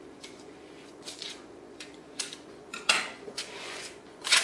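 A run of short scrapes and clicks from a metal offset spatula smoothing frosting on a cake and touching the board beneath it. The sounds get louder near the end as the parchment paper and cutting board are handled.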